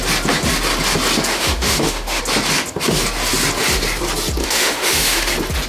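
Large cardboard TV box sleeve being slid up and off its base, the cardboard rubbing and scraping against the packing, with a couple of knocks about one and a half and two and a half seconds in.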